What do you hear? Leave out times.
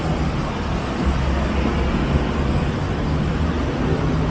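Road traffic on a busy city street: cars and other vehicles passing in a steady low rumble.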